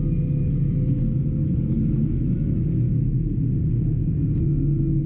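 Tractor's diesel engine running steadily under way at road speed, heard inside the cab as a loud, even low drone.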